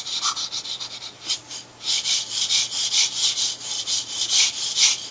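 Marker tip scrubbing back and forth on newsprint in a run of quick scratchy strokes, thickest in the second half and stopping near the end.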